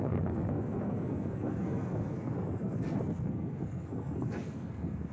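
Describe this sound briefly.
A bus's diesel engine and exhaust running hard at road speed, heard from close behind, with wind buffeting the microphone. The sound is loud, steady and choppy.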